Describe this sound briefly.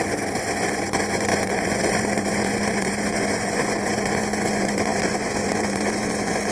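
Flux-core wire welding arc from a Harbor Freight Easy-Flux 125 welder, crackling steadily as a bead is run on a stainless V-band flange and mild steel pipe.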